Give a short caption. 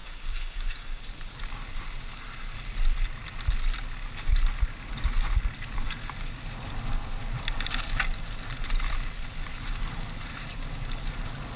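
Mountain bike riding fast down a dirt forest trail: tyres rolling over packed dirt and dry leaves and the bike rattling over bumps, with a few sharp clacks as it hits roots and ruts. Wind rumbles on the bike-mounted camera's microphone.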